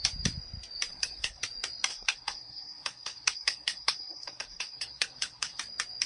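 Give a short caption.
A kitchen knife chopping quickly into a fresh bamboo shoot held in the hand, cutting it into thin slivers.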